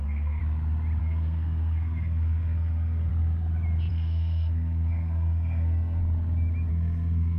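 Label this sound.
aircraft engine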